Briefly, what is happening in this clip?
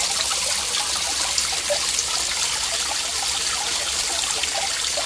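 Water from a small rock waterfall trickling and splashing over stone ledges into a pool below, as a steady, even splashing.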